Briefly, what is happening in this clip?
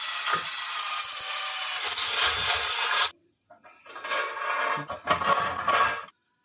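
10.8 V cordless drill spinning up with a rising whine and drilling through an old pipe, in two runs with a short break between.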